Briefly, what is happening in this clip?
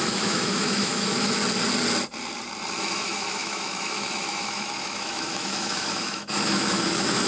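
Indian cobra hissing.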